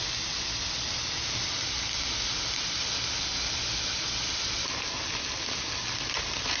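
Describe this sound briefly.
Diced potatoes and smoked bacon sizzling in a frying pan: a steady hiss that starts and stops abruptly.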